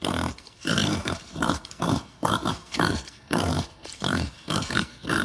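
Female wild boar grunting in a rapid, even series, about two to three short grunts a second: the sow's call to boars that hunters play as a lure.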